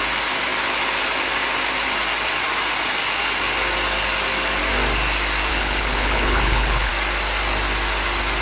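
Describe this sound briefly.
Corded jigsaw running steadily while its blade cuts through painted baseboard, making a coping cut that removes the back of the profile.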